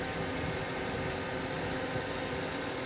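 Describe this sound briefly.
Desktop PC fans.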